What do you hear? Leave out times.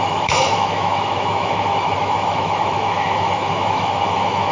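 Hammer tapping a steel rod set on a ball bearing in a dough mixer's cast gearbox housing.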